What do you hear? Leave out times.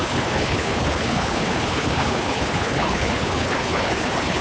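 A river in flood, brown with mud and silt, rushing past in a steady, unbroken wash of water noise.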